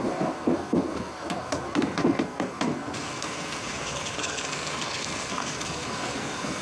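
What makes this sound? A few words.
hammer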